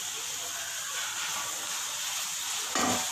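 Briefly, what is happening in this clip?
Chopped vegetables sizzling in a kadai as a metal spatula stirs them.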